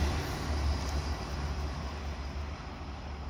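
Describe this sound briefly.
A vlexx regional passenger train passing close by on the rails with a low rumble and rushing noise.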